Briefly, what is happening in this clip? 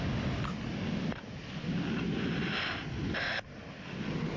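Ocean surf washing over rocks and sand, with heavy wind buffeting the microphone as a loud, low rumble.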